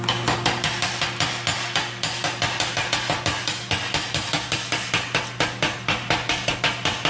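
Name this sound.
slag hammer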